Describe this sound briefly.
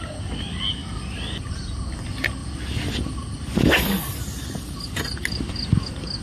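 Pond-side ambience of insects chirping in an even, repeating rhythm.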